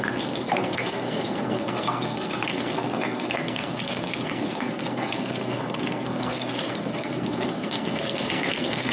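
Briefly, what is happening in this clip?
Spring rolls deep-frying in a fryer of hot oil: a dense, steady sizzle and crackle of bubbling oil.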